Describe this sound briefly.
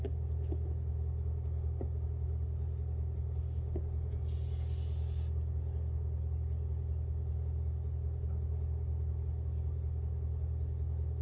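Steady low hum at an even level throughout, with a few faint clicks and two or three short hisses.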